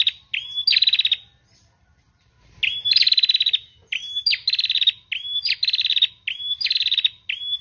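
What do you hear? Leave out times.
Female tailorbird singing.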